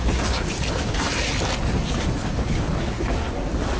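Classroom noise of people moving about and settling into their seats: rustling, shuffling and scattered small knocks over a steady low rumble.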